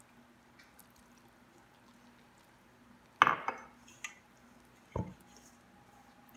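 A glass measuring cup clinks down onto a stone countertop about three and a half seconds in, followed a couple of seconds later by a duller knock against a stainless steel mixing bowl that rings faintly.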